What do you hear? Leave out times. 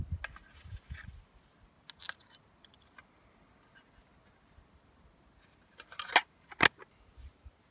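A small hinged metal tin being handled: rustling and light metallic clicks as it is rummaged through.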